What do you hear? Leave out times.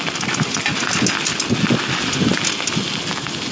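Bicycle tyres rolling fast over a gravel road.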